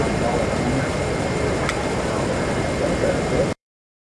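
Steady hum and hubbub of a busy exhibition hall, with indistinct voices in the background and a brief click about two seconds in. The sound cuts off abruptly shortly before the end.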